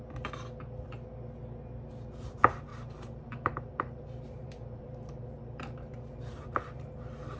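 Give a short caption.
Chef's knife cutting strawberries on a bamboo cutting board: soft slicing and scraping with a few sharp knocks of the blade on the wood.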